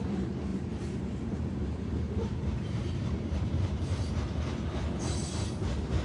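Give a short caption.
Union Pacific grain train rolling past.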